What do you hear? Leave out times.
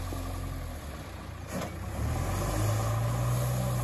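JCB 3DX backhoe loader's diesel engine running and revving under load as the front loader bucket works a pile of gravel, the engine rising and falling with the work.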